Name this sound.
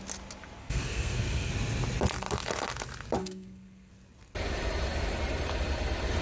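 car tyre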